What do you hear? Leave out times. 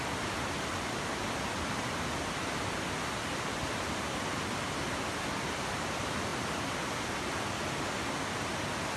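Whitewater of a river falls rushing over rocks: a steady, unbroken rush of water.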